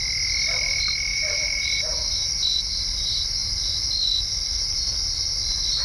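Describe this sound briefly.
Steady night chorus of insects.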